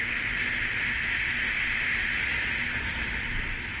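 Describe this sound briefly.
Snowboard edge and base scraping on groomed snow while carving downhill: a steady hiss that swells and eases with the turns.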